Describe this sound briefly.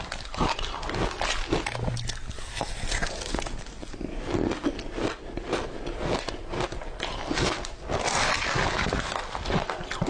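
Frozen matcha ice being bitten off a metal spoon and chewed, a rapid, continuous run of crackling crunches.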